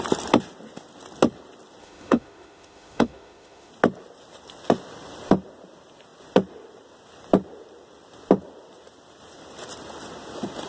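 Hatchet chopping into the bark of a felled log to free it for peeling. About ten sharp strokes come roughly once a second and stop about eight and a half seconds in.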